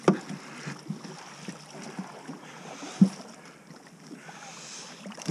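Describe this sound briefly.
A hooked sturgeon splashing and thrashing at the surface right beside a small boat as it is brought in, with scattered sharp knocks.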